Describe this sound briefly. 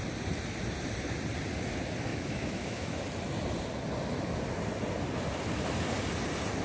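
Rough sea surf breaking and washing over rocks, a steady rush, with wind buffeting the microphone.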